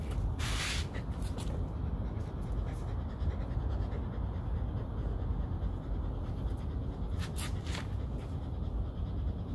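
Shetland sheepdog panting while its coat is brushed, with a few short swishing strokes through the fur; the loudest comes about half a second in.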